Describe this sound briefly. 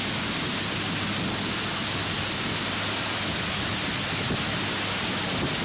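Small tiller-steered motorboat running fast on a river: a loud, steady rush of wind and water spray with no distinct engine note standing out.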